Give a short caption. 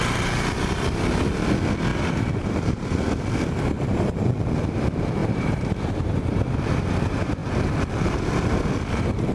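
KTM Duke motorcycle engine running while riding.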